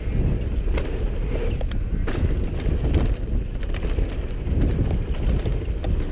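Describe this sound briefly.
Mountain bike riding fast down a dirt singletrack: a steady low rumble of tyres on packed dirt and wind on the microphone, with the bike rattling over bumps and a few sharp knocks as it hits them.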